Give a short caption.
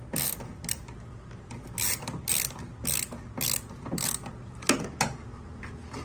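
Hand screwdriver turning a screw in a washing machine's sheet-metal front panel, making a string of sharp mechanical clicks.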